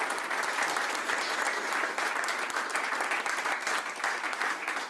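Small crowd applauding: many hands clapping steadily together.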